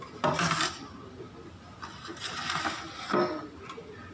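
Light knocks and a soft scrape as a toy school building is handled and shifted on a glass tabletop: one knock about half a second in, a brief scraping rustle, then a sharper knock near three and a half seconds.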